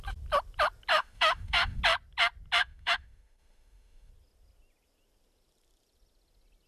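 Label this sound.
turkey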